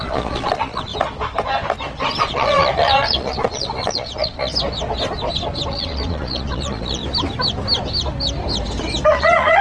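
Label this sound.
chicks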